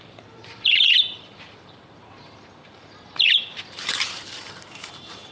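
Budgerigars giving two short, loud chirps, about half a second in and again midway, followed by a brief rustle.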